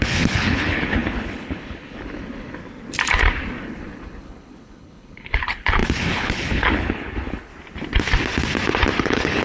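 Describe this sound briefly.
Aerial fireworks display.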